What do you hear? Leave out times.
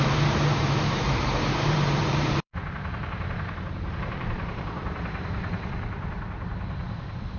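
Heavy farm diesel engines running steadily through several cut-together shots, with no speech.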